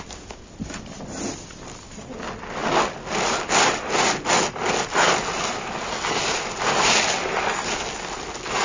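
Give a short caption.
A stiff, porous car sponge loaded with thick soap foam being squeezed and kneaded by hand, the suds crackling.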